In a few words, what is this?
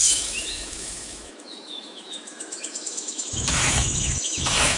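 birds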